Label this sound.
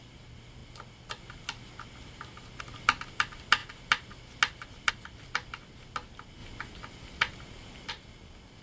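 screwdriver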